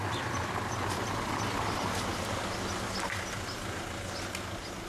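Low motor-vehicle hum over steady outdoor noise, swelling over the first two seconds and slowly easing. A few isolated sharp taps come in the second half.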